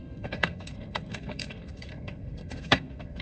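Hand screwdriver driving a bolt back into the spinning wheel's frame: a string of irregular light clicks, the loudest about two and a half seconds in.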